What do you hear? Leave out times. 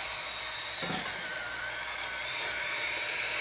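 Electric blender running at full speed, puréeing raw chicken livers. It starts abruptly and holds a steady whirring.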